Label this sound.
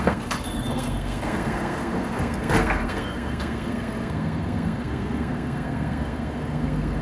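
traffic noise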